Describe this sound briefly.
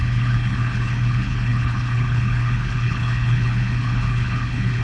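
Fish stocking truck idling, a steady low engine hum that holds evenly throughout.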